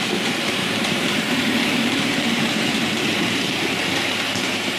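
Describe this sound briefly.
TT-scale model trains running on the layout: a steady rushing of metal wheels on track with a low motor hum.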